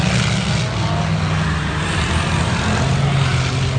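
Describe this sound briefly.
Off-road rally 4x4s' engines running hard at high revs as they race past on a dirt track.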